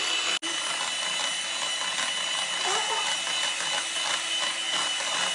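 Handheld electric mixer running steadily with a constant whine, its whisk beaters whipping instant coffee, sugar and hot water into a cream. The sound drops out for an instant just under half a second in.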